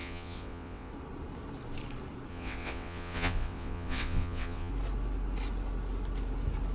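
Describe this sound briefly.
2019-20 Panini Revolution basketball trading cards being flipped and slid through gloved hands: scattered light clicks and snaps of card edges against each other.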